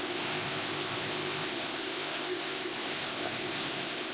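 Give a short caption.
Steady hiss of engine and wind noise in the cockpit of an Extra 300L aerobatic plane in flight.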